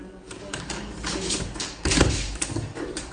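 An apartment door's lock and latch being worked from outside: a few light clicks, then a louder thump about two-thirds of the way through as the door is unlocked and opened.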